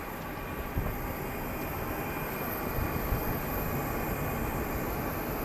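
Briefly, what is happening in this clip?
Steady rushing rumble with a faint high whine beside a parked Airbus A320 on an airport apron.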